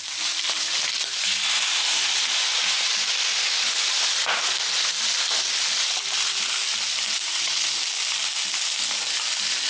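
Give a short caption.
Raw pork belly strips sizzling on a hot ridged griddle pan.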